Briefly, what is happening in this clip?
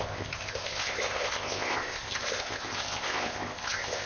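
Water splashing and gurgling.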